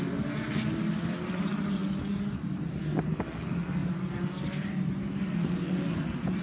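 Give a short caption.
British Touring Car Championship race cars' two-litre turbocharged four-cylinder engines at full throttle as the cars race past one after another. Their pitch climbs again and again through the gears.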